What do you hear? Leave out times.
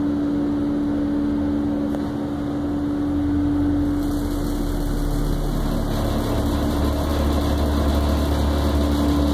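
Thyssen hydraulic elevator travelling upward: a steady drone of the hydraulic drive with a low hum and a constant tone.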